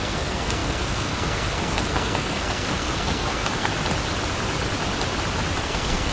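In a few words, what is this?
noise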